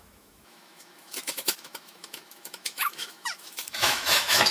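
A hand-held tile scoring cutter worked across a ceramic tile: a run of small clicks and two short squeaks, then a loud scraping stroke about four seconds in. It is pressed down too hard, so that, as the user judges, it cuts straight into the tile rather than just scoring it.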